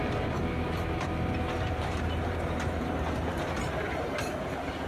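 Narrow-gauge railway passenger carriages rolling past close by: a steady low rumble with sharp wheel clicks over the rail joints at uneven intervals.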